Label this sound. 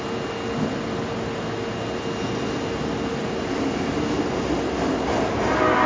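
train horn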